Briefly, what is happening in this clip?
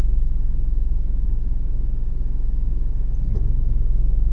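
Steady low rumble of a moving car heard from inside the cabin.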